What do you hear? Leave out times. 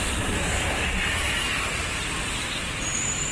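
Wet city street ambience: a steady hiss of rain and passing traffic.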